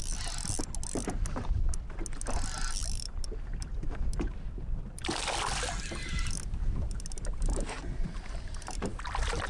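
Wind buffeting the microphone over choppy lake water lapping against a bass boat's hull, a steady low rumble with louder noisy surges about five and a half and nine and a half seconds in.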